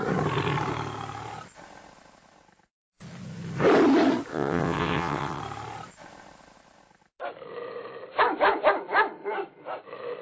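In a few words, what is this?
big cat, dog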